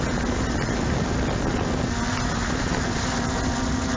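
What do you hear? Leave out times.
Onboard sound of a radio-controlled model aircraft's motor and propeller.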